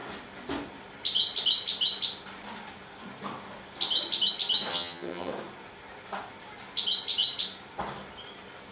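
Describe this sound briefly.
Caged European goldfinch singing.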